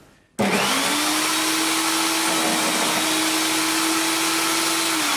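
Hobby mini table saw's motor starts about half a second in, runs at a steady pitch while the end of a small wooden dowel is trimmed off at an angle, and winds down in pitch near the end as it is switched off.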